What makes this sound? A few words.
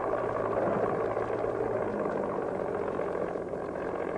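background music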